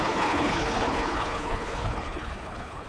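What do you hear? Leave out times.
Sydney Trains double-deck electric train running past at speed: a loud, steady rush of wheels on the rails with a faint hum underneath.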